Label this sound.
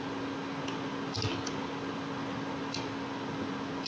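computer mouse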